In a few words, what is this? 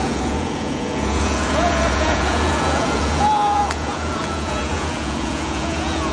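tractor engine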